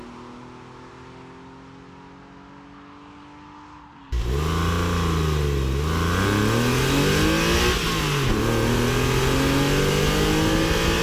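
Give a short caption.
Porsche 911 996's 3.4-litre naturally aspirated flat-six accelerating hard from a launch past the listener and fading away. After a sudden cut it is heard close at the tailpipe, revving up and down through the gears. First it runs through the standard muffler.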